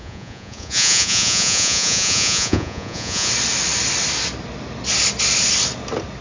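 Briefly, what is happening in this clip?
Hose-fed steam iron blasting steam in four hissing bursts as a suit jacket's hem is pressed.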